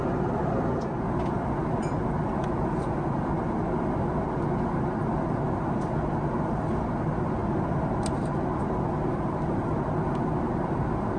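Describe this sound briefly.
Steady airliner cabin noise in cruise flight: a constant rumble of engines and rushing air, with a few faint light clicks now and then.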